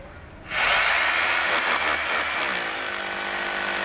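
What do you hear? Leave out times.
Hyundai 20 mm SDS Plus rotary hammer in hammer-drill mode boring a hole into a wall. It runs in three bursts.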